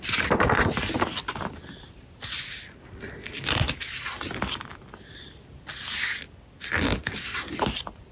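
Pages of a large photobook being turned and smoothed down by hand: a series of soft paper rustles and slides, several seconds apart.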